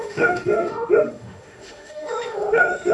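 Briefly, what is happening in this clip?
Shelter dogs barking over and over, in short bursts with brief gaps, with some yipping.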